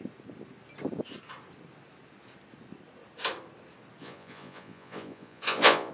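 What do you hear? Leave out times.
Side molding being pressed and snapped onto the steel bedside of a 1963 Chevrolet C10 pickup: about a dozen sharp, irregular clicks and knocks.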